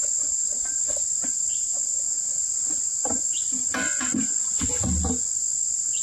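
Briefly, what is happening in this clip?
Steady, high-pitched chorus of insects.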